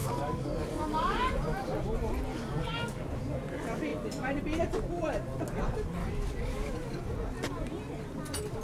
short soundwalk around the flea market, a crazy chinese (?) woman is talking to everyone in chinese but no one has a clue what she's saying
the city, the country & me: april 17, 2011